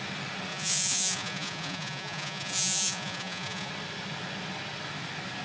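Aerosol hairspray sprayed in two short bursts about two seconds apart, over a steady low hum.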